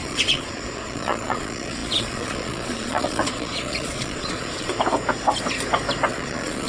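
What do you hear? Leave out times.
A small flock of house sparrows chirping: scattered short chirps.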